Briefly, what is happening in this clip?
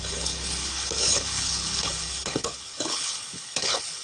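Spiced raw-banana pieces sizzling in a hot metal kadai while a perforated metal spatula stirs them, its strokes scraping and clicking against the pan many times.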